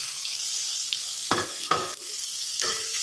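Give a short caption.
Sticks of soy bean curd (tempe) deep-frying in hot oil in a metal wok, a loud steady sizzle. A metal spatula scrapes and clinks against the wok.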